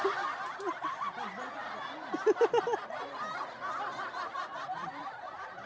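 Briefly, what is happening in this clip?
A crowd laughing.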